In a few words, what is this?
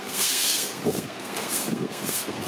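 spray gun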